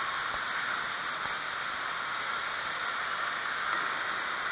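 Steady hiss and rush of water spraying from a water-play structure's jets, echoing in a large indoor water park hall.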